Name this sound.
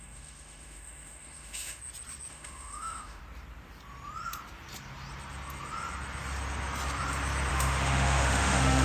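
vehicle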